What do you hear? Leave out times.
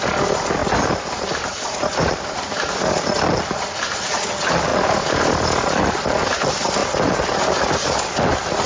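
Automatic three-layer disposable face mask making machine running, with a continuous clatter of mechanical clacks and knocks.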